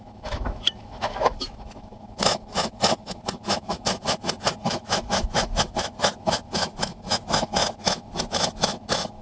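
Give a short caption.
MIG welder tack-welding an indicator hole shut in a steel car wing.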